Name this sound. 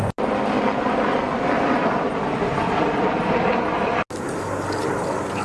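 engine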